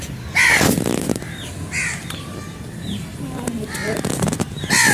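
Crows cawing about four times, each a short harsh call, over faint higher bird chirps, with a sharp knock about a second in.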